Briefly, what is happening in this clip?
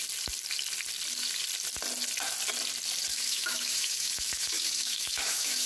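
Sliced shallots and garlic cloves sizzling steadily in hot oil in a deep pan. A spatula scrapes and knocks against the pan at irregular moments as they are stirred.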